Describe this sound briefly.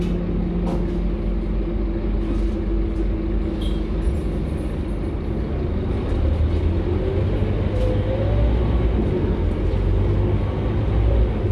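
Scania K230UB Euro 4 single-deck bus running along the road, heard inside its passenger cabin.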